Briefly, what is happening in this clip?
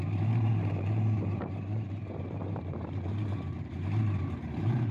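The Raminator monster truck's engine revving in a string of short rises and falls.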